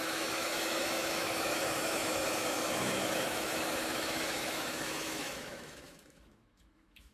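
Electric hand mixer running steadily, its twin beaters whisking cookie dough in a bowl, then winding down and stopping about six seconds in. A few faint knocks follow.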